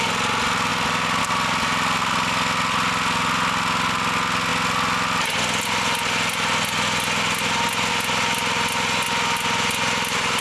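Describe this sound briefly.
Small engine of a two-wheel walking tractor running steadily under load, driving a CAEB mini round baler that draws up hay and winds it into a roll.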